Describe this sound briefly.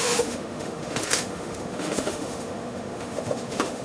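Packaging being handled as a new boxed clock radio is slid out of its carton: plastic wrap crinkling, with cardboard and foam end caps rubbing and scraping.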